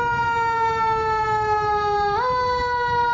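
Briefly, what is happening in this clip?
Siren of a 2019 Spartan Metro Star fire engine running while responding.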